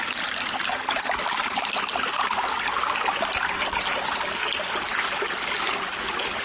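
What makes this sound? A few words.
stream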